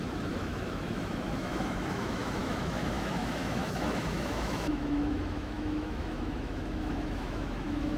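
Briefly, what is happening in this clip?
Boat engines running on open water, with water washing and wind on the microphone.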